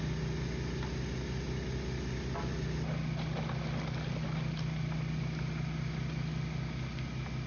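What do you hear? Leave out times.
Diesel engine of a Kubota mini excavator running steadily.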